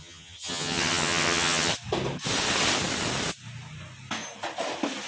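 A loud, steady spraying hiss of pressurised air or spray, aimed at the left handlebar grip while the grip is being fitted. It lasts about three seconds, starting about half a second in, with a brief break midway. It stops suddenly, and a few small knocks follow.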